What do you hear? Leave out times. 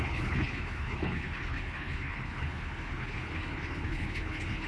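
Kobelco hydraulic excavator's diesel engine running steadily under work.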